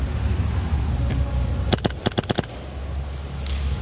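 Airsoft gunfire: a quick burst of about six sharp shots about two seconds in, with a single shot a little before, over a steady low rumble.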